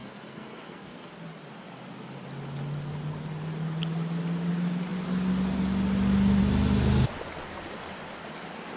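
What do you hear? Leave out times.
Small mountain stream rushing steadily over rocks.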